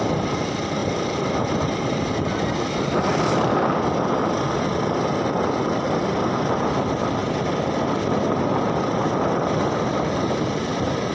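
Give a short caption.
A vehicle's engine running steadily with road and wind noise while travelling at a constant pace.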